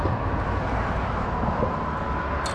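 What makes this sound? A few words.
ambient rumble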